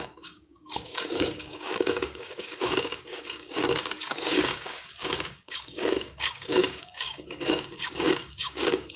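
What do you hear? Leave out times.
Chunks of sweet coloured ice crunched and chewed close to the microphone, in quick, irregular crunches that run on without a break.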